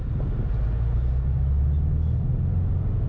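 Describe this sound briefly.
Steady low rumble of a car's engine and tyres, heard from inside the cabin while driving on an unpaved dirt road.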